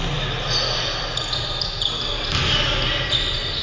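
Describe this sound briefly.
Basketball game sounds in a gym: a basketball bouncing on the hardwood court several times and sneakers squeaking on the floor, with players calling out and the hall echoing.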